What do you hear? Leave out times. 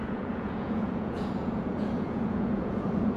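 Stadtbahn light-rail train running through the tunnel and into an underground station, growing steadily louder as it approaches.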